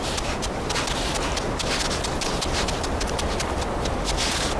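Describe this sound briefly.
Eurasian otter's paws crunching on crusty snow as it runs across a snowfield.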